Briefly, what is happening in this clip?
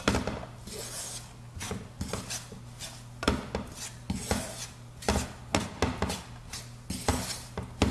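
Wooden spatula stirring and scraping raisins and melting butter around a nonstick frying pan, with quick clicks and scrapes.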